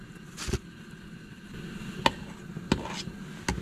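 Four separate taps and knocks of a utensil and a mayonnaise jar against a wooden cutting board while mayonnaise is spread on a tortilla. The sharpest knock is a little past the middle.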